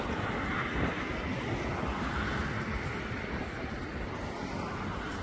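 Steady roar of road traffic passing close by, heavy in low rumble.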